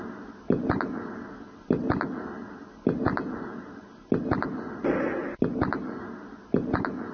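Slow footsteps on a wooden floor, about one step a second, each a sharp click followed by two lighter ticks.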